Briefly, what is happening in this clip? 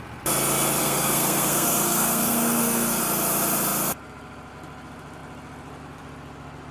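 Wood-Mizer LT15 WIDE band sawmill cutting through a red cedar log.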